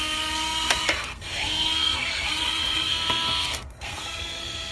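Cordless drill-driver motor whining as it backs out the mounting plate's screws, running in three stretches with short pauses between. Its pitch dips briefly during the middle stretch.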